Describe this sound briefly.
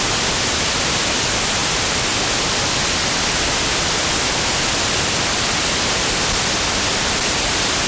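Loud, steady static hiss, brightest in the treble, with no change at all.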